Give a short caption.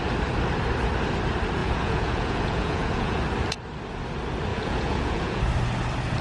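Steady rushing roar of water released from Wolf Creek Dam, churning out at the foot of the dam.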